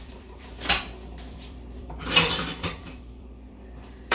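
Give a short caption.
Kitchen utensils and dishes clattering.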